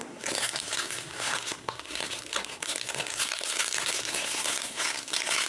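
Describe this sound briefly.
Plastic bubble wrap crinkling as it is handled, snipped with scissors and pulled open by hand.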